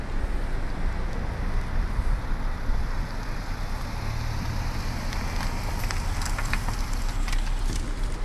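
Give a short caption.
Passenger cars and an SUV driving slowly past at close range, engines running at low speed with tyre noise.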